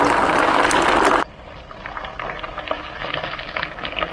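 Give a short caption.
Bicycle tyres rolling over a gravel track, a steady crunch with frequent small clicks and rattles from the bike.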